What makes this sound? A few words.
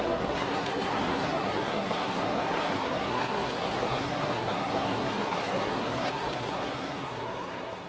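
noise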